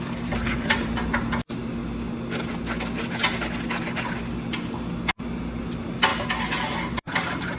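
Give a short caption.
Iced cafe drinks being made: water and espresso poured over ice in plastic cups, with ice clinking and plastic cups and lids clicking and rattling, over a steady low hum of cafe equipment. The sound cuts off abruptly again and again between short takes.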